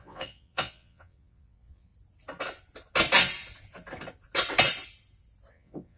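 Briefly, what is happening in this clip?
Clatter and knocks of gear being handled in a utility cart's bed: a few lighter knocks.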